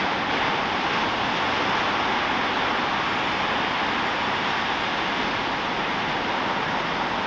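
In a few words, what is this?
ocean surf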